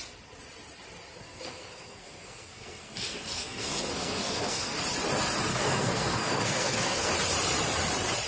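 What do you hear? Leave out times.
RACO automatic car wash equipment, heard from inside the car's cabin: a steady hiss of water jets on the body.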